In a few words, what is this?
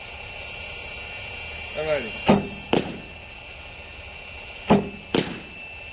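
pitching machine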